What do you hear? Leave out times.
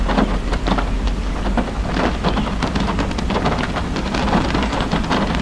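Rain falling on a car's roof and windshield, heard from inside the car: a steady, dense patter of many separate drops.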